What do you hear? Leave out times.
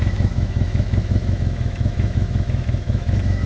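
Arctic Cat side-by-side UTV engine idling steadily, a fast even low throb.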